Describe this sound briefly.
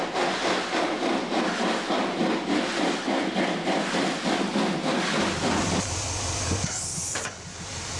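Class 52 2-10-0 steam locomotive working, its exhaust beats chuffing in a steady rhythm.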